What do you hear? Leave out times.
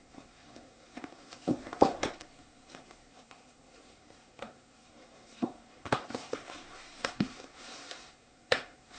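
Soft rustling and scattered light clicks and taps as hands handle a satin pointe shoe and wrap its ribbons around the ankle.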